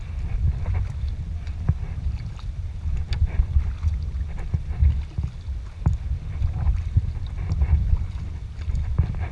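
Sea kayak being paddled: water splashing and dripping from the paddle and against the hull, with irregular sharp ticks over a steady low rumble.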